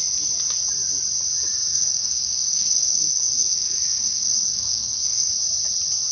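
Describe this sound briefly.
Steady, high-pitched chorus of insects shrilling without a break, with a few faint ticks beneath it.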